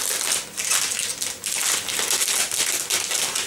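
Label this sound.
candy wrapper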